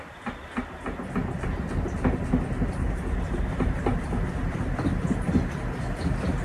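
Panasonic top-loading washing machine with its tub spinning laundry, a low rumble that builds up about one and a half seconds in and then runs steadily, with scattered light ticks over it.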